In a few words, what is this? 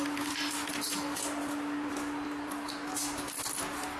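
plastic tubing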